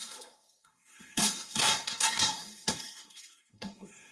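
Kitchen tap water running briefly and stopping, then a string of sharp metallic clanks with a short ring as a metal spoon and a cooking pot knock against each other in a stainless steel sink, with one more clank near the end.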